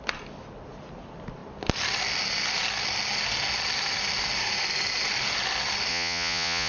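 Handheld electric whisk switched on with a click about one and a half seconds in, then running steadily as its wire whisk beats egg white with cream of tartar in a plastic bowl to make meringue. A couple of light knocks come before it starts.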